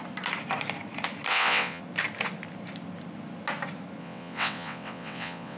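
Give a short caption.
Plastic molecular model kit pieces clicking and knocking together as a ball-and-stick ring model is put together by hand: irregular clicks.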